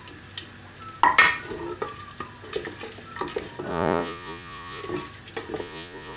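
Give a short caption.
Whole spices frying in hot oil in an aluminium pressure cooker.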